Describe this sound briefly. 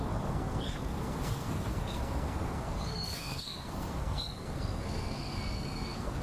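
Small birds singing and calling among the trees, over a steady rustle of leaves and branches being pushed about by hand.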